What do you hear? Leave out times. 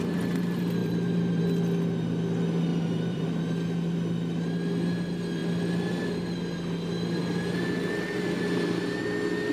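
Diesel engines of a motor grader and road rollers running as they work a dirt road bed.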